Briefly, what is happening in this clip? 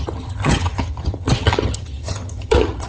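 Irregular crackling and crinkling clicks of a thin plastic tray flexing as fingers press small clay pieces out of its cells.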